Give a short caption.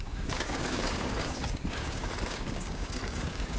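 Mountain bike descending a fast dirt trail: tyres rumbling over the ground with a steady clatter of short knocks and rattles from the bike over bumps, and wind buffeting the microphone.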